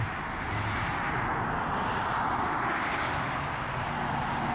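A passing vehicle: a broad rushing noise that swells to its loudest about halfway through and then fades, over a faint low hum.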